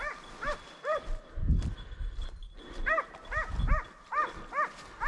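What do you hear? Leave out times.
A kopay hound giving voice on a hare.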